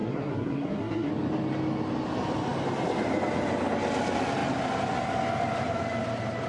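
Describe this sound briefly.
Freight train cars rolling past at close range: a steady rumble of wheels on rail with clickety-clack from the rail joints.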